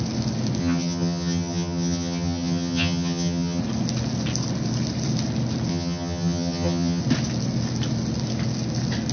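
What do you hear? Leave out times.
A steady hiss with a low hum under it, and a few faint clicks and scrapes of a fork picking at crab and shrimp on a foil-covered tray.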